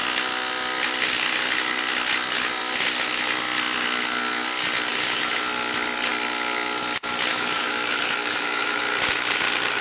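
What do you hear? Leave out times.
Makita brushless impact driver on its top speed setting hammering continuously as it drives a large lag bolt into a log through a socket adapter.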